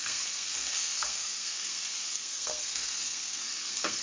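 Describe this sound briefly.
Beef strips sizzling in oil in a frying pan over high heat, frying rather than stewing, with a knife, fork and spatula clicking and scraping against the pan as the meat is cut up and turned.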